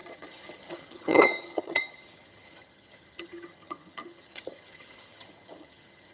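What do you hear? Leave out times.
Parts being handled at a workbench: scattered light clicks and taps.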